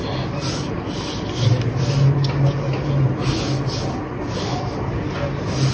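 Black marker pen drawing on folded paper: a series of short, faint scratchy strokes as straight lines are drawn.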